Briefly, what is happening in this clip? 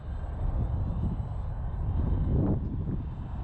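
Electric RC model F8F Bearcat flying past.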